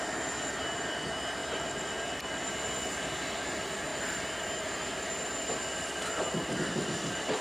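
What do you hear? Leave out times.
Steel wheels of a moving passenger train squealing on the rails: a steady, high-pitched ringing over the rumble of the coaches.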